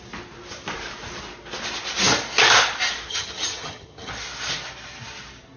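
Polystyrene foam packing block being worked loose and pulled out of a cardboard TV box: foam rubbing and scraping against cardboard, loudest a little over two seconds in, then trailing off.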